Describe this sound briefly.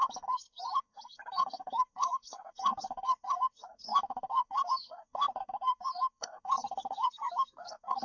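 White-breasted waterhen chicks calling for their parent.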